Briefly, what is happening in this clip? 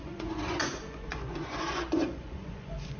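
A metal baking tray being gripped, slid out over a toaster oven's wire rack and lifted clear with a tray gripper.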